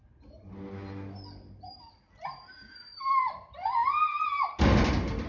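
A group of dogs whining and howling excitedly in high, gliding cries, greeting their returning owner. A low steady hum comes first, and near the end a loud harsh sound lasting about a second.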